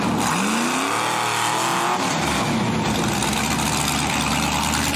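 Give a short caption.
Rock bouncer buggy's engine revving hard as it climbs a rocky hill, the throttle blipped up and down over and over.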